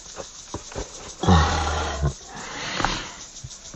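A few soft pats of hands on soil, then a man's low, drawn-out groan lasting nearly a second, followed by a breathy exhale.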